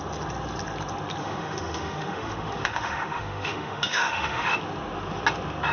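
Water poured into a kadai of simmering tomato rasam base, then a ladle stirring it, clinking and scraping against the pan in short bursts from about two and a half seconds in.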